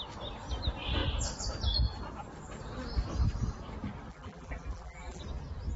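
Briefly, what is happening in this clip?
Small birds chirping faintly here and there in the background, with irregular low rumbles on the microphone.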